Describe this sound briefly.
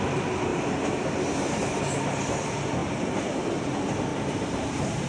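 E4 series Max double-deck Shinkansen train running past on the elevated track.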